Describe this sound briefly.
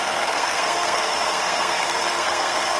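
Film projector running steadily.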